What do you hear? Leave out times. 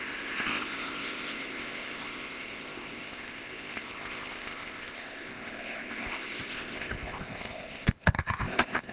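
AS350 B2 A-Star helicopter's turboshaft engine and rotor running steadily under power, holding a toe-in landing on a ridge.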